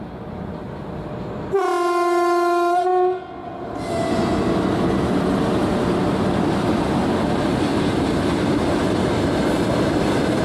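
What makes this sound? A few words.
freight train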